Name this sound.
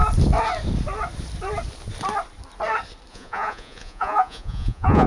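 dog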